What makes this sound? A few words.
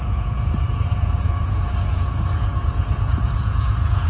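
wind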